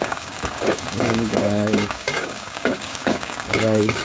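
Sardines frying in oil with onion and garlic in a pan over a wood fire, sizzling steadily, with stirring scrapes and many sharp clicks. Twice, about a second in and near the end, a short low humming tone sounds over it.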